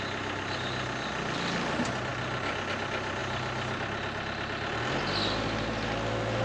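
Tractor engine running steadily; about five seconds in its note shifts lower and strengthens.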